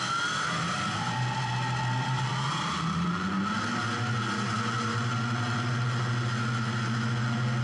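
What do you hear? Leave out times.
Loud soundtrack of an art video played back through the room's speakers: a steady, machine-like droning hum with a higher whine above it.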